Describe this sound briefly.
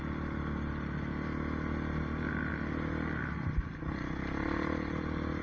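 Motocross bike engine running steadily at low revs, heard close up from an on-board camera.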